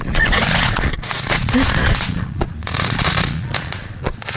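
Small firework rockets fired from a homemade tube launcher: hissing flights and three sharp pops about a second and a half apart.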